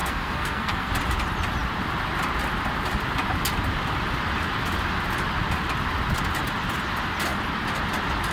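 Light rain falling: a steady hiss with scattered drops ticking irregularly close by, over a low rumble of distant traffic.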